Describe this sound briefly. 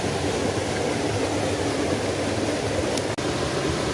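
Small forest waterfall pouring into a rock pool: a steady rush of splashing water.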